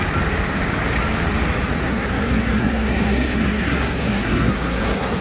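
Steady wind and traffic noise: wind buffeting the microphone, with cars on the expressway.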